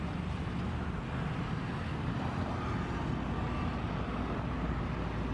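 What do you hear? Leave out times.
Road traffic: cars and motorcycles passing along a two-lane road, a steady mix of engine and tyre noise.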